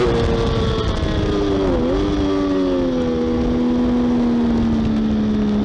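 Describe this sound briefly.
Triumph Daytona 675R's 675cc three-cylinder engine running at high revs on a race track, heard from the bike itself. Its pitch climbs and falls with the throttle and gear changes, with a few sharp quick dips, over a steady rush of wind.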